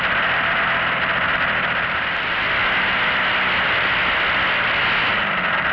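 RC model aircraft's engine running with its propeller spinning right beside the onboard camera, as the model taxis on grass. A steady, loud rush of propeller noise and prop wash dominates the engine note.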